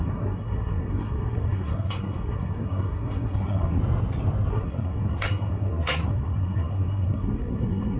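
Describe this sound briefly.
Steady low rumble of the Kintetsu Shimakaze Express train running, heard from inside the passenger car, with a few light clicks of a spoon against a plate.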